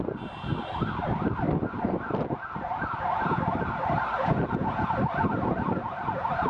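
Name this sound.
siren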